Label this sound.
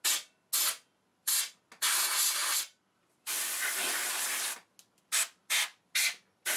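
air duster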